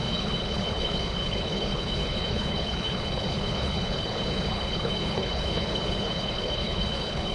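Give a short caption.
Steady rushing of a rocky jungle stream running over small rapids, with two steady high-pitched tones over it and a few faint ticks.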